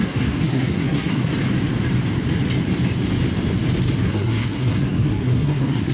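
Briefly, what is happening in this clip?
Freight train of mineral wagons passing on the line, its wheels clicking over the rail joints and the wagons rattling.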